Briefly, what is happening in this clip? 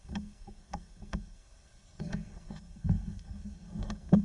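Wind rumbling on the microphone.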